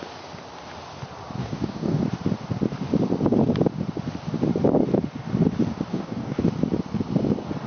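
Wind buffeting a handheld camcorder's microphone, mixed with footsteps through grass, in irregular rushing gusts that start about one and a half seconds in.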